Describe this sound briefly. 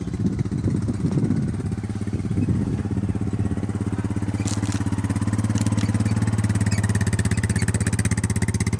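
ATV (four-wheeler) engine running steadily under a light load, towing a small trailer, its note and level shifting a little a few times.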